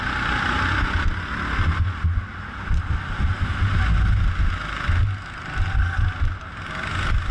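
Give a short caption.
Go-kart driven at speed around an indoor track, heard from a camera mounted on the kart: a loud, muffled, throbbing rumble that surges and dips, with a thin whine that rises and falls with the kart's speed.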